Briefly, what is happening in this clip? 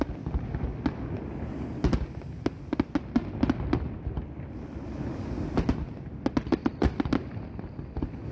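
Aerial fireworks display: shells burst in a dense, unbroken run of sharp bangs and crackles over a constant low booming.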